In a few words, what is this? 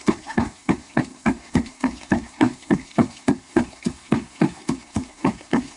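knocking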